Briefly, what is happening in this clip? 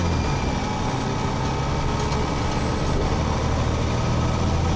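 Scania DSC9 260 hp diesel engine of a Scania CN94UA OmniCity articulated bus pulling away and accelerating, heard on board.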